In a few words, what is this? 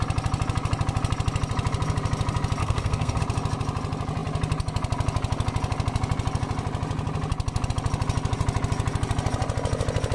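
diesel engine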